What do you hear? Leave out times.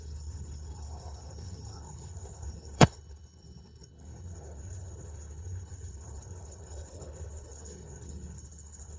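Steady high-pitched drone of an insect chorus in summer woodland, over a low rumble.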